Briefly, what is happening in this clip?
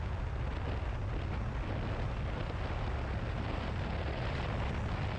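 Loud, steady wind rumble on a GoPro's microphone while riding a motorcycle, with no clear engine note standing out.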